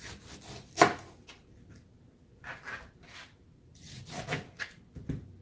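Chef's knife slicing through peeled pineapple on a plastic cutting board in several separate strokes. A sharp knock of the blade striking the board comes about a second in, and a duller knock comes near the end.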